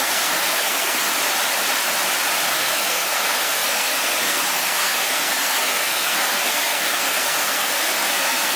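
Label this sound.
stream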